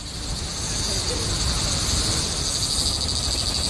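Insects chirring steadily in a high, finely pulsing band, fading in over the first second, with a faint low rumble of outdoor background underneath.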